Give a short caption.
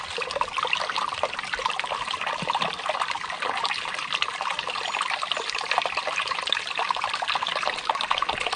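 Shallow stream trickling and babbling over stones, a steady rush of running water.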